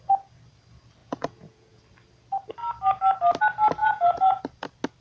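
Phone keypad touch tones as a number is dialed: a quick run of about ten short two-note beeps in the second half, with a few taps on the phone around them.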